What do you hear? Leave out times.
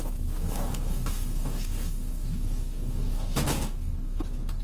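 Inside the car of a 183-series electric train: a steady low hum from the onboard equipment.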